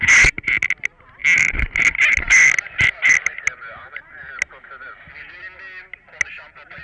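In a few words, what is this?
balloon burner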